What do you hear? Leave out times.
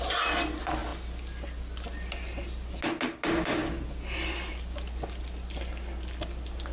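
Wooden spoon stirring a thick, creamy chicken, spinach and cheese mixture in a pan, with a few separate scrapes against the pan over a low steady hum.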